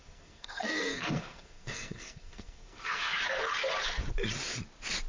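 A short cough-like vocal sound about a second in. Then a kitchen tap runs for about a second, followed by a few sharp knocks near the end.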